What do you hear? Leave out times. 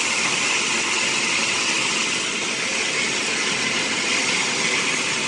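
Sawmill band saws running and cutting logs: a steady high hiss of the blade in the wood with a faint squeal.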